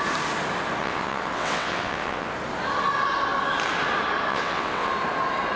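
Ice hockey play in an arena: steady rink and crowd noise, broken by several sharp knocks of sticks, puck and boards.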